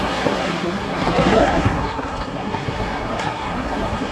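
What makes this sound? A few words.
waves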